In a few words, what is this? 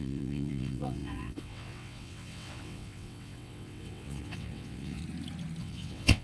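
ambient noise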